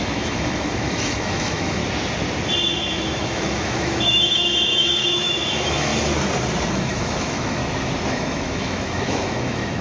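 A truck driving past through a long concrete road tunnel, its engine and tyre noise filling the tunnel as a loud, steady rumble. A high, thin squeal sounds twice, about two and four seconds in.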